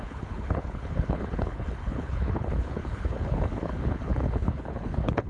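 Wind buffeting the microphone while driving: a loud, steady low rumble, with a few sharp clicks near the end.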